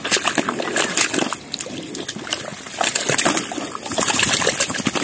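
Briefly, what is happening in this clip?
Pigs wallowing and splashing in shallow running water and mud, with irregular sloshes and splatters.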